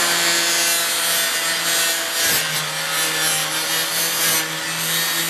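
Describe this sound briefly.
Light taps and handling noises.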